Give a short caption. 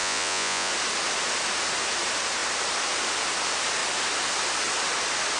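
Manai Falls, a waterfall dropping into a gorge pool, rushing steadily.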